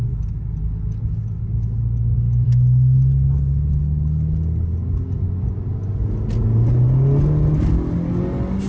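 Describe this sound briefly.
Honda Civic Si (11th generation) with its 1.5-litre turbocharged four-cylinder, heard from inside the cabin while driving. The engine and exhaust note rises in pitch under acceleration several times and falls back between the pulls, over a low drone at cruising speed.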